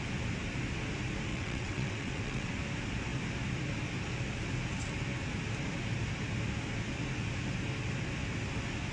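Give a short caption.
Steady drone of equipment-room cooling fans and air conditioning, an even rushing noise with a low hum underneath.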